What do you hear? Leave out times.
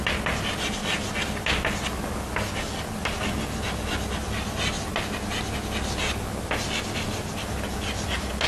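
Chalk writing on a chalkboard.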